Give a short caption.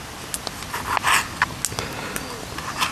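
Small folding knife slicing cherry tomatoes on a wooden plate.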